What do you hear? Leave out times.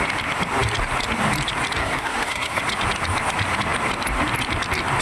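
Passenger train running at speed, heard from beside a carriage window: a steady rushing noise of air and wheels on the track, with a fine crackle of rapid small clicks.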